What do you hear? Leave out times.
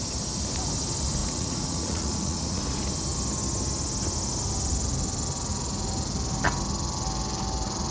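A steady, high-pitched chorus of cicadas buzzing without a break.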